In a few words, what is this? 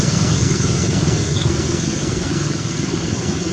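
vehicle engine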